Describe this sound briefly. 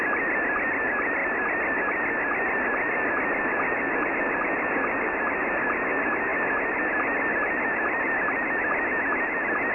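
Very weak, noisy slow-scan television (SSTV) picture signal from a shortwave pirate station, heard in lower sideband through an Icom IC-R9500 receiver.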